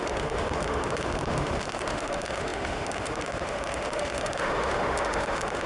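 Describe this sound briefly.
Airbus A350-900's Rolls-Royce Trent XWB engines heard at a distance as the airliner slows on the runway after landing, a steady rushing jet noise, with many small crackles over it.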